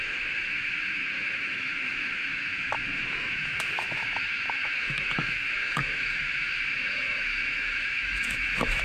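Steady chorus of insects buzzing in the bush, with a few scattered light knocks and taps, the sharpest about five and a half seconds in, as fish skins and frames are handled on a wooden chopping board.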